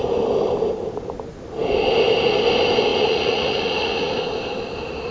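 A woman's slow, deep, audible breathing during a full yogic breath into the abdomen, chest and collarbones. One long hissy breath ends about half a second in, and the next starts about one and a half seconds in and slowly fades.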